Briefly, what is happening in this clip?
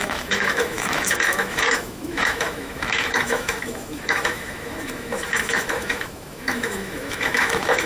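Round plastic cat toy clicking and clattering irregularly as a cat bats and paws at it, over a faint steady hum.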